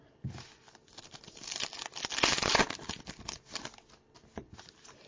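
Trading cards and their packaging being handled: crinkling and rustling with many small clicks, starting about half a second in and loudest in the middle.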